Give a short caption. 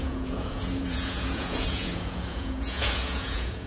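Aerosol spray paint can hissing in long bursts.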